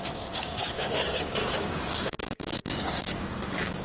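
Pressure washer spraying a jet of water onto a car's bodywork: a steady hiss of spray, with the sound dropping out briefly twice a little past halfway.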